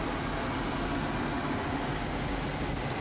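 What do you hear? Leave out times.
Steady running noise inside the cabin of a 1966 Ford Thunderbird: the air-conditioning blower blowing with the engine idling.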